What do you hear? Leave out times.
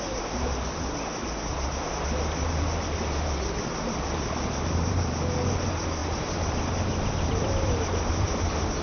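Beach ambience: a steady high drone of insects, over a soft wash of water at the shore and wind rumbling on the microphone in uneven gusts.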